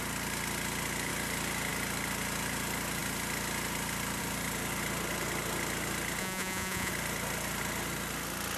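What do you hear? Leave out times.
Simpson 3200 psi gas pressure washer with a Kohler engine running steadily.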